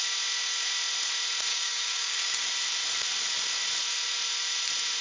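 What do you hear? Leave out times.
A steady electrical hum with a thin high whine.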